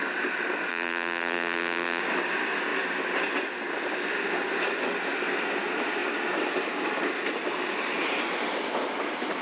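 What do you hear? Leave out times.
A San Martín line passenger train in motion, heard from inside the carriage: a steady running noise from the wheels and carriage.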